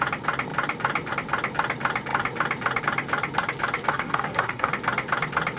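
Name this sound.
steam engine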